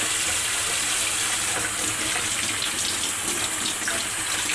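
Kitchen tap running steadily, a constant rush of water into the sink.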